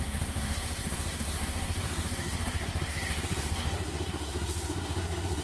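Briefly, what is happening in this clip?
Large sawmill band saw running steadily with a deep hum, its blade ripping lengthwise through a mango wood plank as the plank is fed by hand.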